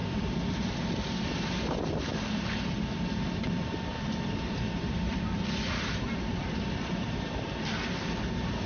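Steady roar of a burning house being fought with a fire hose, with a faint steady high whine under it. A short louder burst about one and a half seconds in, and brief hissing surges later.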